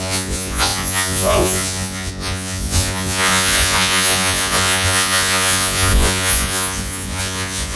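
Pet dogs moving about close by, with scattered clicks and scuffles and a low thump about six seconds in.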